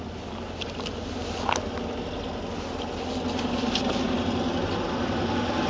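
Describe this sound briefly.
Diesel railway locomotive rumbling low and steady, growing louder as the train approaches.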